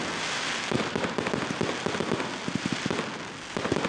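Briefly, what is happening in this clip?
Professional fireworks display firing fast.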